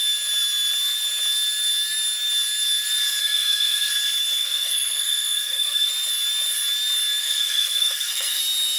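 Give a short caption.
Electric hand planer running with a steady high-pitched whine while shaving down a high spot on an old weathered board.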